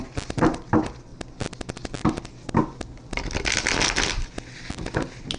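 Tarot deck being shuffled by hand: a run of sharp card clicks and taps, with a longer, denser burst of rapid card flicking about three and a half seconds in.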